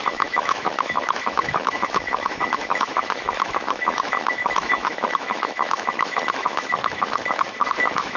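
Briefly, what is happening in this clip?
Hooves of a ridden horse striking an asphalt road in a steady, even clip-clop rhythm.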